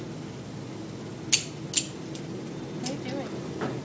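Two sharp clicks about half a second apart a little after a second in, then a few fainter taps, over a steady background hum.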